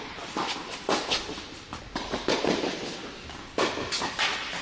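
Tennis balls struck by rackets and bouncing on an indoor hard court during a rally: a string of sharp pops, irregularly a quarter second to a second apart, echoing in the hall.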